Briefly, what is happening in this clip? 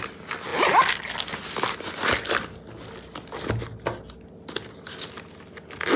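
Rustling, crinkling and soft knocks from hands packing fabric zip pouches into a pleated leather pouch bag.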